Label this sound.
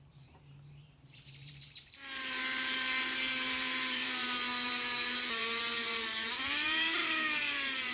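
power tool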